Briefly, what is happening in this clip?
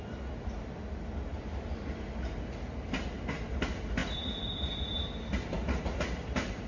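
JR East E655 series "Nagomi" train running past on a station track, its wheels clicking over the rail joints in a long run of sharp clicks over a steady rumble.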